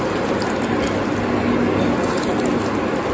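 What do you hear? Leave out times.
Wet, steady squishing of paneer cubes being mixed by hand through a thick maida-and-cornflour batter in a steel bowl.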